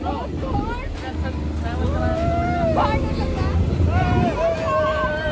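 Several people's voices laughing and calling out, with long drawn-out shouts in the second half, over a steady low rumble.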